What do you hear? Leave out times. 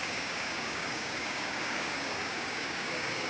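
Steady hubbub of a large crowd, many voices blending into an even hiss with no single voice standing out.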